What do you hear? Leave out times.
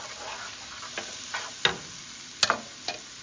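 A wooden spoon pushes melting fat around a nonstick frying pan.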